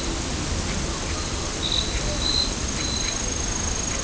La Angostura, Guanajuato, Mexico - Ambiente en La Angostura.
Atmosphere in La Angostura.
A little inhabited place.
I made this recording on march 13th, 2022, at 7:02 p.m.
I used a Tascam DR-05X with its built-in microphones and a Tascam WS-11 windshield.
Original Recording:
Type: Stereo
Un lugar poco habitado.
Esta grabación la hice el 13 de marzo de 2022 a las 19:02 horas.
Guanajuato, México, 12 March 2022